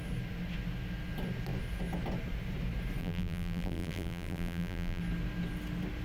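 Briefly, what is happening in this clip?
Gondola lift cabin moving through the lift station, heard from inside the cabin: a steady low mechanical hum with scattered clicks and knocks from the running gear.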